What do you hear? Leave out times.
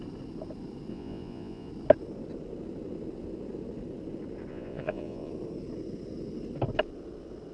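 Handheld butane torch burning with a steady hiss. Over it come light ticks and a few sharper clicks of a steel knife against metal and wood as it spreads melted metal into carved numerals.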